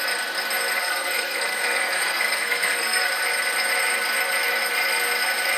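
Abrasive grinding wheel running against the helical flute of an end mill, which turns in a motor-driven rotary holder: a steady high whine with several held tones over a grinding hiss.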